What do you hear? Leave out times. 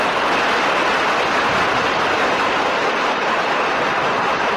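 Audience applauding, loud and sustained, the clapping massed into one even wash of sound.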